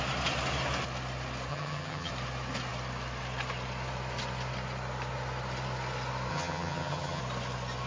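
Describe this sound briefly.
Tractor diesel engine running steadily under load while pulling a ridge-forming plastic-mulch laying machine through the soil, with some clatter from the implement.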